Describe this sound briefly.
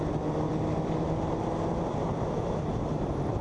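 Stock car race engine heard from on board, running hard under load throughout.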